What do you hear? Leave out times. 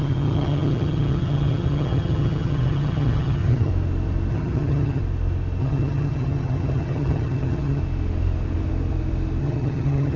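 BMW RT touring motorcycle's boxer-twin engine under way, recorded from the bike with wind rumble on the microphone.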